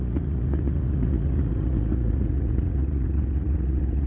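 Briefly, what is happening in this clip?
Motorcycle engine running under way.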